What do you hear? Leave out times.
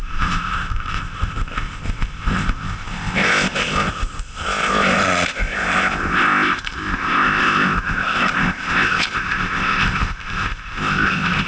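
Motocross bike engine heard from on board, revving up and down repeatedly as the rider accelerates and shifts around a dirt track, with wind noise and frequent sharp knocks and clatters.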